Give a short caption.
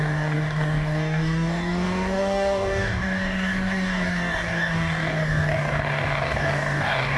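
Sport motorcycle engine running hard on a race circuit, heard from the rider's position. Its pitch climbs and falls as the bike accelerates and slows through the corners.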